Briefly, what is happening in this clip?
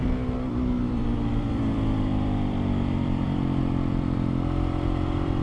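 Husqvarna 701 supermoto's single-cylinder engine running under way, its revs slowly rising and falling.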